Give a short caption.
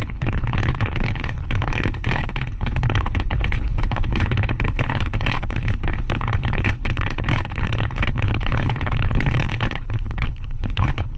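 Road noise from travelling over a rough gravel dirt road: a steady low rumble with wind on the microphone, and frequent small knocks and crackles as the mount jolts over stones.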